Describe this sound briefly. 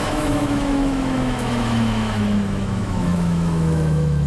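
Race car engine heard from inside the cabin, pulling in third gear with its pitch climbing slowly.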